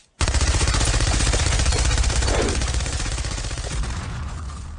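Belt-fed machine gun firing a long continuous burst of very rapid shots, which fades off near the end, after a brief first burst right at the start.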